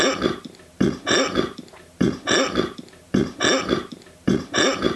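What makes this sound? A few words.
vocal sound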